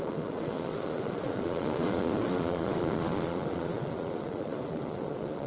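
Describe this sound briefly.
Typhoon-driven rough sea.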